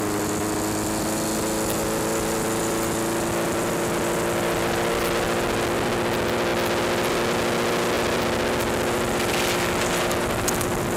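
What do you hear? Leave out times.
Customized Honda CB750 K2's SOHC inline-four running on the road.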